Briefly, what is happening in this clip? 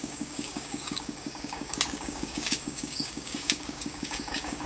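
Leaves and branches rustling and crackling as rose apples are pulled from the tree by hand.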